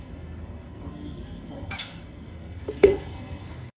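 Kitchen clatter of glass tumblers on a countertop over a low steady hum. There is a short scrape about two seconds in, then a sharp clink-knock of a glass just after three seconds. The sound cuts off abruptly near the end.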